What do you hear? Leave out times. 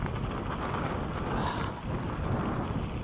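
Mountain bike speeding downhill on a rocky dirt trail: wind buffeting the camera microphone and tyres rumbling over the dirt, with frequent short knocks and rattles from the bike over bumps.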